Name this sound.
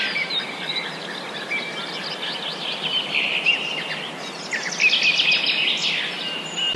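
birds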